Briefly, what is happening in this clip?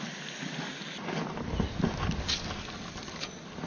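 Wind blowing over the microphone.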